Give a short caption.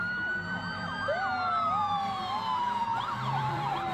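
Several fire engine sirens sounding at once, overlapping.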